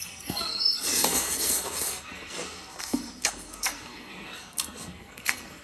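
Close-up chewing and lip-smacking while eating mutton and rice: short, wet clicks at irregular intervals, with a denser stretch about half a second in.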